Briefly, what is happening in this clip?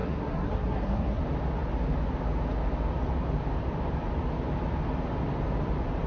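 Steady engine and tyre-on-road noise of a one-ton truck cruising at highway speed inside a road tunnel, heard from in the cab, mostly a low rumble with no distinct events.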